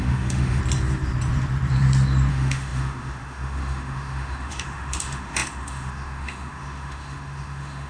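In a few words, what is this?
climbing gear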